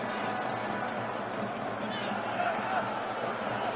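Steady background hubbub of a football stadium match broadcast, with a few faint, distant shouts about the middle.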